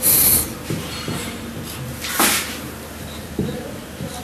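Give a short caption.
Marker pen writing on a whiteboard: a series of short scratchy strokes.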